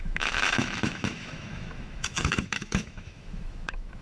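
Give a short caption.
Fireworks shells being hand-fired from mortar racks close by: a string of sharp bangs at irregular intervals, some coming in quick clusters, with stretches of hissing between them.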